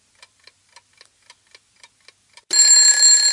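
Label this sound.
alarm clock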